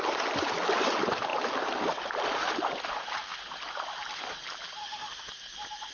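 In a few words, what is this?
wading water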